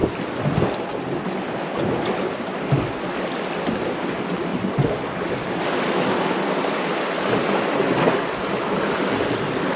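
Waves and wind on open water around a small fishing boat: a steady rushing noise with wind buffeting the microphone and a few light knocks.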